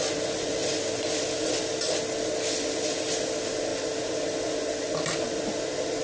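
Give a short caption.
Sliced green chillies and meat sizzling in a steel wok while a metal spatula scrapes and taps the pan as they are stir-fried, over a steady hum.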